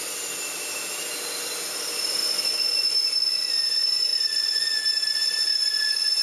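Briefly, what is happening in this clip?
EH500 electric freight locomotive and its container wagons arriving and braking to a stand.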